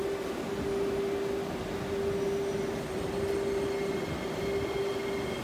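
Singapore MRT train running on the track, a steady rumble with a low hum, and a faint higher whine joining about halfway through.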